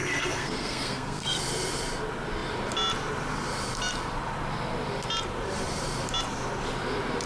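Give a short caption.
Mobile phone keypad beeping faintly as a number is dialed.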